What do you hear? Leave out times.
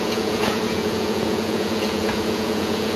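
Steady hum of machinery running in a metal workshop, with a few light metallic clinks as steel parts are handled.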